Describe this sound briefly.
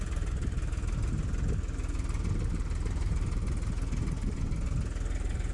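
Steady, low tractor-style engine running sound accompanying a toy tractor that has no real engine.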